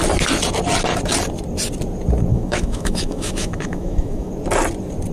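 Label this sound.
pen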